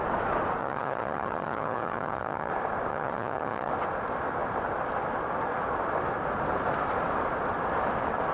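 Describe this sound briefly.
Honda XRE 300 motorcycle riding down a cobblestone street: a steady rushing of wind and tyre noise on the cobbles at the camera microphone.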